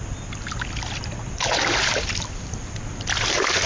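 A hooked bass splashing at the surface beside a kayak as it is brought in: a first short bout of splashing, then a louder, longer one near the end with a sharp knock.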